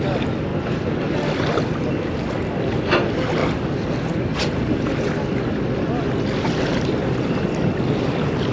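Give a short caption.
Small waves lapping at a shoreline with wind on the microphone, a steady rushing, broken by a few sharp clicks.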